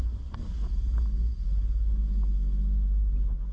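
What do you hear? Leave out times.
Jet ski engine running at speed, its pitch shifting now and then.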